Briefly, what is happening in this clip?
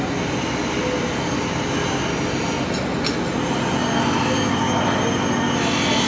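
Workshop machinery running steadily.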